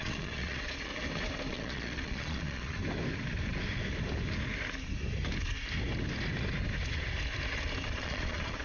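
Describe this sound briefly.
Mountain bike descending a downhill dirt trail: wind buffeting the microphone as a steady, swelling rumble, with the hiss of tyres on dirt and occasional knocks as the bike goes over bumps.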